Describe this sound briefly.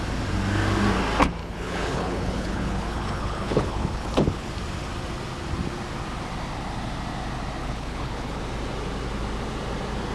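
Handling sounds of a 2008 Honda Accord's doors.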